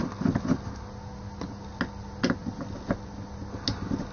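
Scattered light clicks and taps of a small hand tool against the plastic and LED board of a dismantled LED bulb, about half a dozen, the sharpest about two and a half seconds in.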